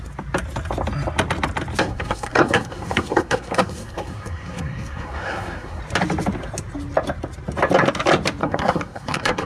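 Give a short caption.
Hand tools and metal parts clicking and rattling in bursts.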